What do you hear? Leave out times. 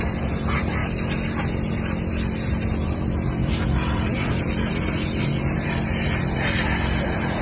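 Hose-fed spray gun with a cup hissing steadily as it blasts cleaning liquid over a diesel engine crankshaft, with a steady machine hum underneath.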